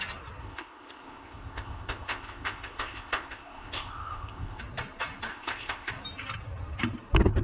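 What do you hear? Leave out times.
Metal clinks and knocks from hand work on a car's front brake caliper and steering knuckle, many sharp clicks over a low workshop rumble.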